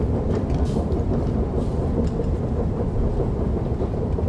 inside the platform in front of the singing escalators.